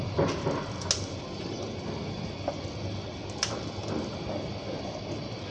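Curry masala simmering gently in an aluminium pot, with a few light clicks as split green chillies are dropped in.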